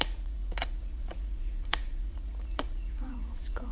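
Steady low hum with about five sharp clicks spread through it, the loudest one just after the start. A faint, murmured voice comes in near the end.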